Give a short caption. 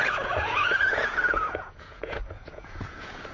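Electric motor and gears of a radio-controlled rock crawler whining under load.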